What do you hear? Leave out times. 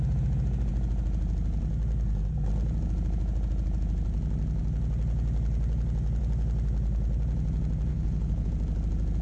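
Harley-Davidson Milwaukee-Eight 114 V-twin idling through a Jackpot 2-into-1 Road and Track exhaust, just started for the first time on a fresh Stage 1 tune. A loud, steady idle whose low note wavers slowly and evenly.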